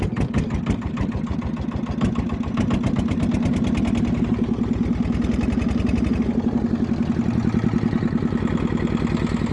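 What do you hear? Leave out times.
Petter diesel engine of a Benford 15cwt mini dumper starting for the first time in years.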